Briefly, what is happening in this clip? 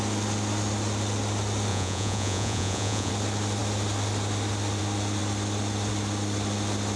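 Propeller airliner's engines droning steadily in cruise, heard from inside the cockpit: a loud, even, deep hum.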